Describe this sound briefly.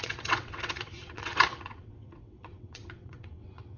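Plastic packaging of raw steak crinkling and crackling as it is worked open by hand, hard to open.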